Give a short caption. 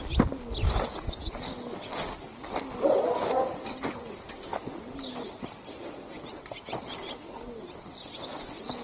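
Birds calling faintly in the open air: scattered chirps and twitters of small birds, with a few soft clicks.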